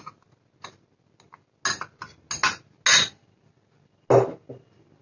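Metal spoon tapping and scraping inside a small glass bowl as milk powder is emptied into a glass mixing bowl: a run of short clinks and knocks, with a louder knock about four seconds in as the small glass bowl is set down on the table.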